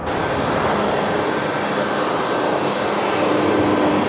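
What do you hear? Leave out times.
Boeing 737 MAX 8's CFM LEAP-1B turbofan engines running at taxi power, a steady jet rumble with a high whine.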